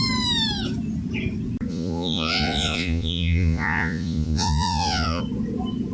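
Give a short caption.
Young kitten meowing.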